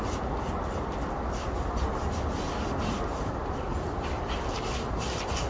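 Paintbrush rubbing wood stain onto an OSB panel in soft, uneven strokes, over a low steady rumble.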